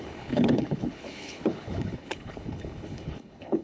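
Knocks and clicks of gear being handled aboard a plastic sit-on-top kayak. The loudest cluster of knocks comes about half a second in, with sharp single clicks after it and another knock near the end, over faint wind and water.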